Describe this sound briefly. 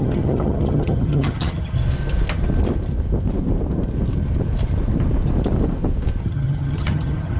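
Wind buffeting the microphone over the steady rumble of a small fishing boat, with scattered sharp knocks and clicks as cod and gear are handled on deck with a wooden gaff.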